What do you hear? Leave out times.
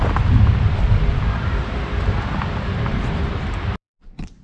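Steady outdoor background noise with a low rumble.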